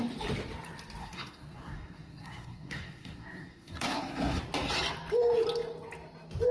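Metal ladle scooping broth in a large aluminium pot, knocking against the pot several times and briefly ringing, with broth sloshing and splashing.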